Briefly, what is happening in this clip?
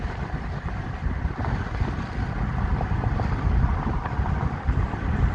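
Steady wind rush and road noise inside a moving car with the window open.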